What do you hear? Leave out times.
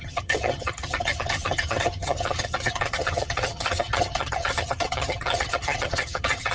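Metal spoon stirring briskly inside a tumbler, making a fast, steady run of clinks and scrapes against its sides as seasoning mix is stirred into water.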